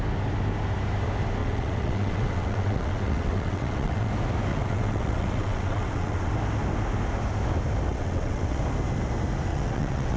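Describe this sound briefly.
Highway traffic noise from the roadside: the steady rush of tyres and engines from trucks and cars passing.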